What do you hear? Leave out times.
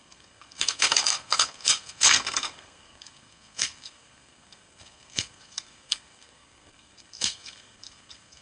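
Hard plastic model-kit runners (sprues) handled and knocking together, with parts snipped off them by side cutters: sharp plastic clicks and clatter.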